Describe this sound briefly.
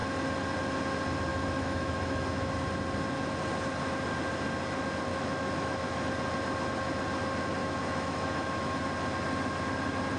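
P40BH diesel locomotive's V16 engine running with a steady high whine.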